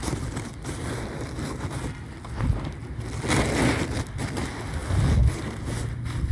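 Irregular crunching and rustling of footsteps through dry grass and straw, loudest about three and a half seconds in.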